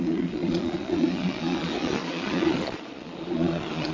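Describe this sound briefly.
Bicycle tyres humming steadily on the road while riding, picked up through a camera strapped directly to the handlebar.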